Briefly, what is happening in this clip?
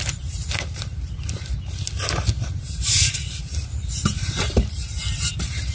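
A metal digging blade chopping and prying into dry, cracked clay, with irregular sharp knocks and a brief scraping crumble of clods.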